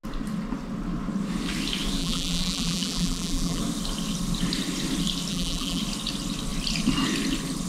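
Sparkling water pouring faintly and steadily from a stainless steel bottle into a ceramic bowl, with a brief louder moment near the end.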